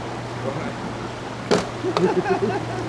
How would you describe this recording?
so called holy St. Jonas spring and local peoples taking it's water